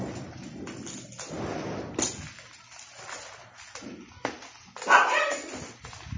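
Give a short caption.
Bubble-wrap packaging rustling and crinkling as it is pulled open.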